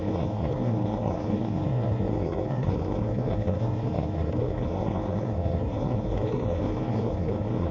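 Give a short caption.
Semi truck's diesel engine and road noise heard from inside the cab at highway speed, a steady drone.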